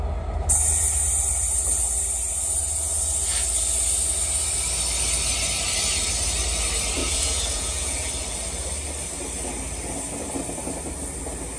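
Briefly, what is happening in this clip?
Class 67 diesel locomotive and its train of coaches passing at speed.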